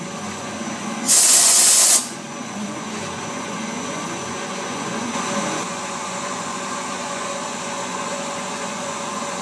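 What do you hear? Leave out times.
Tormach PCNC 770 CNC mill cutting mild steel with a small 3/32-inch end mill: a steady spindle tone, with the axis motors gliding up and down in pitch as the table moves.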